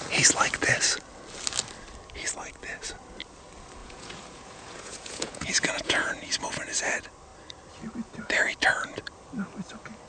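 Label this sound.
whisper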